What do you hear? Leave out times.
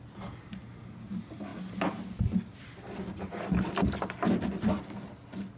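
Handling of a hollow molded-plastic swing seat and its nylon webbing harness strap: soft rustling and scraping as the strap is worked through the seat's slots.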